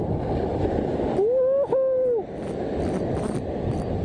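Strong wind buffeting the microphone over breaking surf, while a spinning reel is cranked in with a faint, fast ticking in the second half. A hooting tone bends up and then down once, about a second in, lasting about a second.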